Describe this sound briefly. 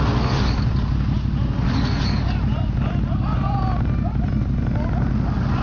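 Side-by-side UTV engine running steadily under load as the machine churns through a deep mud hole.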